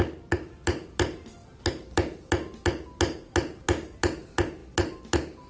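A mallet striking a large checkered leather beveler in a steady rhythm, about three sharp taps a second with a brief pause about one and a half seconds in. The beveler is being stepped along swivel-knife cuts in a dampened leather belt blank, pressing down the leather inside the lines.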